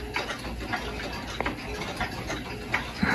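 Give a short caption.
Clock ticking faintly, with handling noise.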